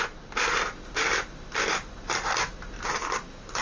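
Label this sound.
film loader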